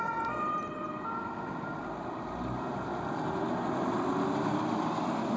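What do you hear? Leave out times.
Fire engines leaving on an emergency run, their diesel engines running and growing louder.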